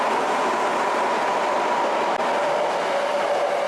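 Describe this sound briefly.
Recorded sound of a real Saitama Rapid Railway 2000 series electric train running.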